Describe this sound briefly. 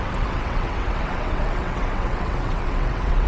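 Steady city street noise on a rainy night: road traffic running on wet streets, an even hiss with a low rumble underneath.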